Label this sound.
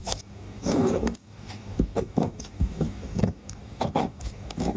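pen writing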